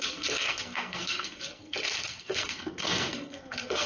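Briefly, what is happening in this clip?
Steel spoon scraping and clinking against a wide stainless-steel plate in repeated, irregular strokes while cooked rice is mixed.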